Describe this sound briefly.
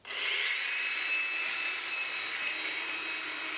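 Cordless angle grinder spinning up to a steady high whine.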